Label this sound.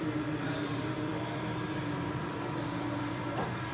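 machinery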